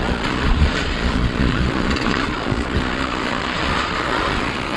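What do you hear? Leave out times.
Wind rushing over the microphone as a mountain bike rolls along a dirt trail.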